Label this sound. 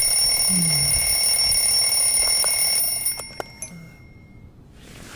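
alarm clock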